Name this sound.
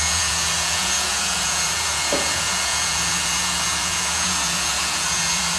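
machine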